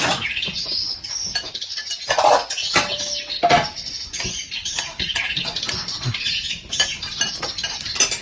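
A metal spoon clinking and scraping against a bowl, with the sharpest clinks about two and a half and three and a half seconds in. Birds chirp steadily in the background.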